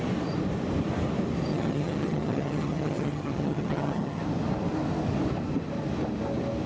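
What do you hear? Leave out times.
Heritage railway carriage running on the rails, its wheels clattering, heard from an open carriage window.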